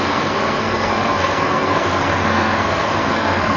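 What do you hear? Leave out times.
Steady heavy machinery noise from a container crane and the split headblock hanging from its hoist ropes.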